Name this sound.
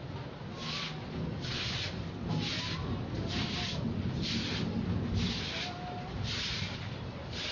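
scraping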